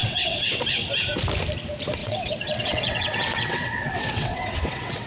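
Chickens and small birds calling at a distance: faint drawn-out calls and two quick high chattering trills, with a couple of light knocks.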